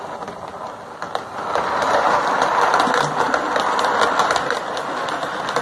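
Hornby Terrier OO gauge model steam locomotive running along the track with a coach in tow: a steady whirring hiss of motor and wheels with scattered small clicks, louder from about one and a half seconds in.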